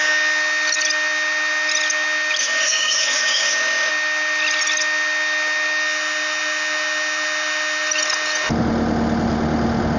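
A steady machine whine made of several held tones, with short high chirps scattered over it. About eight and a half seconds in it cuts to a Case skid-steer loader's engine idling with a low steady rumble.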